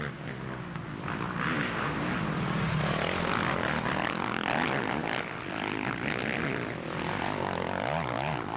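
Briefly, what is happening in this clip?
Several motocross bikes racing past, their engines revving up and falling back again and again as they take the jumps and the turn.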